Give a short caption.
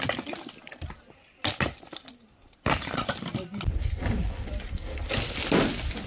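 Sharp cracks and crashes of debris breaking and falling during the demolition of a stone-walled house with a wooden-beam roof, several separate impacts with pauses between them. A low steady rumble follows.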